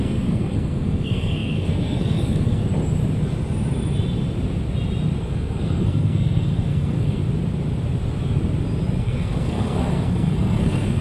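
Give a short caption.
Dense road traffic heard from a motorcycle in slow, heavy traffic: a steady low rumble of truck and motorcycle engines and tyres.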